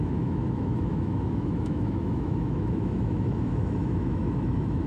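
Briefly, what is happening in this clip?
Boeing 737 cabin noise heard at a window seat during descent: a steady rush of engines and airflow, with a faint steady tone above it and no change in level.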